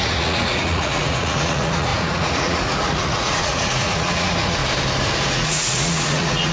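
Steam locomotive approaching from a distance, a steady low rumble of the train on the move, with a brief high hiss about five and a half seconds in.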